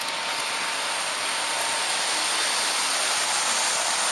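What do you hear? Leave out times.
H0-gauge model train running along its track.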